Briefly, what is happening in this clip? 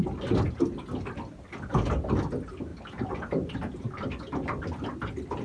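Small waves lapping and slapping against a small fishing boat's hull, with irregular knocks and thumps throughout.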